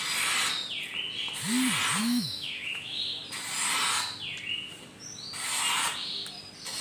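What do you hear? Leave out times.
Small birds chirping and singing busily in quick, high twittering phrases.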